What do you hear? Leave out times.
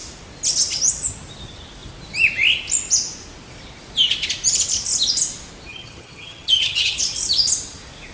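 Small songbirds chirping and singing.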